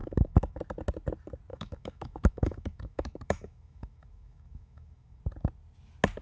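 Typing on a computer keyboard: a quick run of keystrokes for about four seconds, then a few separate clicks near the end.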